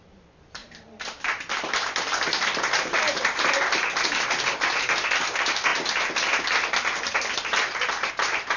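Audience applauding: the clapping starts about a second in, swells quickly, holds steady and dies away near the end.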